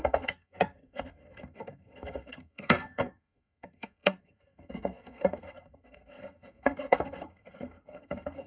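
Handling noise of a plastic wheel pant being worked against an aluminium landing-gear leg: irregular rubbing and scraping with small clicks and knocks, pausing briefly about three seconds in.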